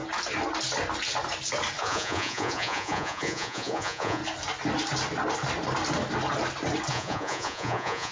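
Water splashing and sloshing in a plastic basin as a cat sits in a foamy bath, with many quick splashes.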